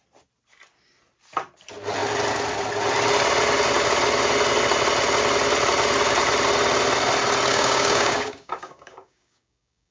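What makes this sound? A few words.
overlocker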